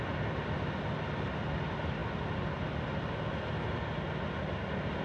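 Steady low machinery drone under an even rushing noise, unbroken throughout, from heavy equipment at work.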